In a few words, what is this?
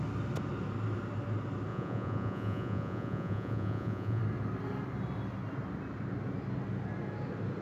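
background noise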